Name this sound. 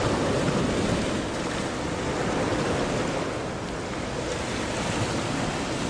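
ambient noise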